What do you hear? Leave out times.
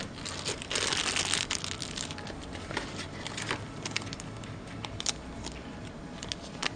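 Clear plastic bag around a cable crinkling as it is handled, in several rustling bursts, with small clicks and knocks from the packaging in between.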